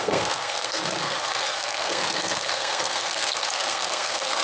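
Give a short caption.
Hot oil sizzling and crackling steadily around a batter-dipped achappam (rose cookie) mould as the rice batter fries into the cookie.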